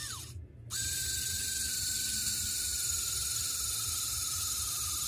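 Homemade cordless mini drill's N-20 gear motor whining. It runs briefly and stops after about half a second, then starts again about a second in and runs steadily as the bit drills into a PVC sheet, its pitch slowly falling under the load.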